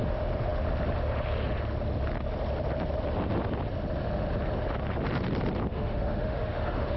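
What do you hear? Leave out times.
Steady running noise of a vehicle on the move, heard from on board: engine, road and wind noise with a steady hum.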